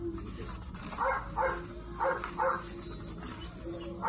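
A dog barking in short calls: two pairs of barks and a single bark near the end, with one sharp click between them.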